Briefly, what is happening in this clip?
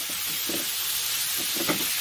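Sliced bitter melon sizzling in a wok as a wooden spatula stir-fries it.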